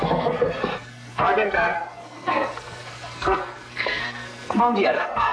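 Short spoken phrases with pauses between them, over a steady low hum.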